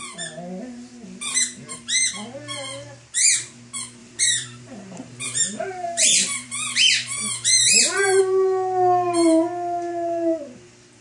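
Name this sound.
dog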